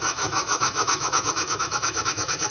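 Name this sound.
sandpaper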